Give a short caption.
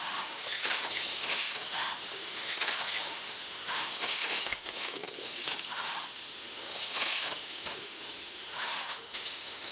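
Matchbox Scorpion toy cars, each driven by a small electric motor, running laps on plastic track.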